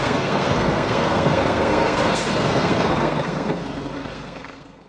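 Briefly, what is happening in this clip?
Birds chirping.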